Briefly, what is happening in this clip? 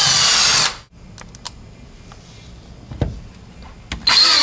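Power drill driving screws.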